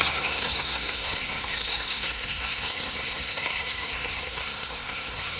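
Water from a hose spray nozzle pouring into an aquarium, a steady rush and splash of a tank being topped off.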